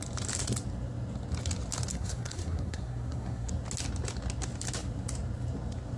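Clear plastic bag of small dice being handled and opened: scattered sharp clicks and rattles of the dice with some plastic crinkling, busiest in the first second.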